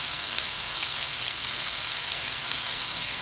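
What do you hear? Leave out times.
Cut asparagus sizzling steadily in hot oil in a wok.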